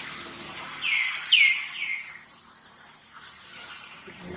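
A bird calling in short falling chirps, three in quick succession starting about half a second in, over a steady high hiss. There is a brief rustle near the end.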